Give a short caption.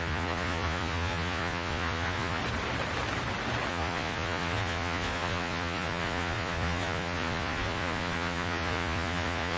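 Steady rain falling, an even hiss.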